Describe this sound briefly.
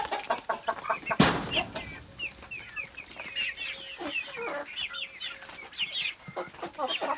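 A flock of four-month-old hens with young roosters clucking, in many short, high calls throughout.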